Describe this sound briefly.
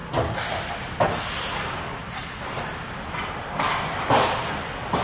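Ice hockey play in an echoing indoor rink: about six sharp knocks of sticks and puck, spread through the span, with skates scraping the ice between them.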